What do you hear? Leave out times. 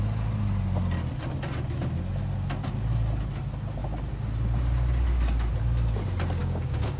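Off-road jeep engines running at low revs, rising and falling in pitch as the jeeps crawl over boulders, with scattered clicks and knocks of tyres and chassis on rock.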